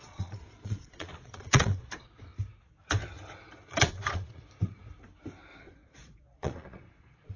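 Norcold RV refrigerator and freezer doors being opened and shut: several sharp clicks and thumps from the doors and latches, a second or more apart, over the rustle of handling.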